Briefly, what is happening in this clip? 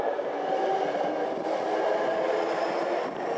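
Saitama Railway 2000 series electric train pulling out of the station and passing close by, its VVVF inverter motors whining in several tones that climb in pitch as it gathers speed, over the clatter of wheels on the rails.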